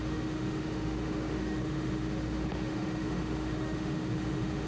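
Steady road and engine noise heard inside a car cabin while driving on a highway, with a constant low tone and one faint click near the middle.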